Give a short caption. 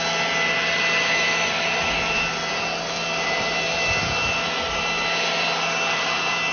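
Milwaukee M18 FUEL cordless leaf blower running.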